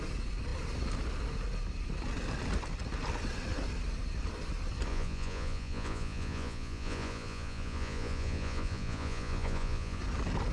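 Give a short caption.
Mountain bike ridden fast down a downhill trail, heard from a camera on the rider or bike: continuous tyre noise over dirt and rock with frequent rattles and knocks from the chain and frame, over a steady low rumble of wind on the microphone.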